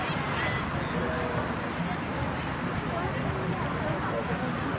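Many runners' footfalls thudding on grass, mixed with the steady chatter of a crowd of spectators.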